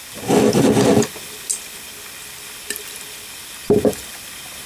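A handful of mulberries dropped into a large glass jar of vodka, splashing and plopping into the liquid for about a second. A short sharp knock comes near the end as the glass jar is handled.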